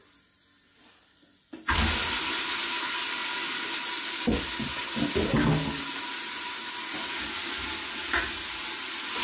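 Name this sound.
frying meat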